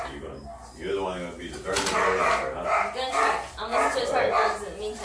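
Three-week-old Rhodesian Ridgeback puppy crying and whining repeatedly, a string of wavering high calls, while being held and handled for an examination.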